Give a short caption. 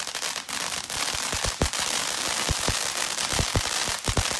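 Ground fountain firework spraying sparks: a steady hiss with many sharp crackling pops throughout.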